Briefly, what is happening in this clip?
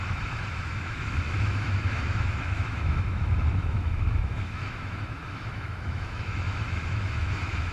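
Airflow of a paraglider in flight buffeting the camera's microphone: a steady low wind rumble.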